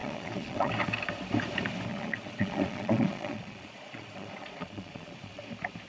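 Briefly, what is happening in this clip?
Rapids running past a canoe, water sloshing and slapping against the hull, with scattered small knocks.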